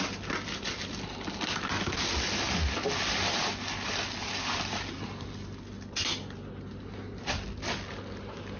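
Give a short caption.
Clear plastic wrap crinkling and tearing as it is pulled off a tower speaker, with irregular sharp crackles and snaps.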